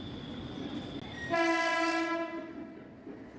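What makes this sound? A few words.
train horn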